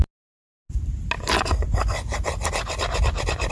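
Flint-knapping hammerstone rasped against a cow jawbone in quick, repeated scraping strokes, filing down its rough outer edge. The strokes begin about half a second in.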